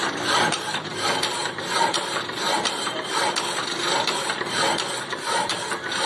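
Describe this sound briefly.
Horizontal band saw running, its blade cutting through a solid metal round bar with a steady rasping grind and a regular ticking.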